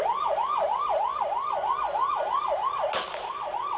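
Vehicle siren in a fast yelp, its pitch sweeping up and down about three times a second. A single sharp crack briefly breaks it about three seconds in.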